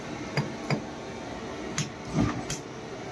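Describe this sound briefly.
Meat cleaver chopping mutton trotters on a wooden chopping block.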